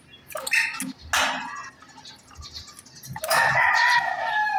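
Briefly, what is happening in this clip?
Caged lovebirds calling.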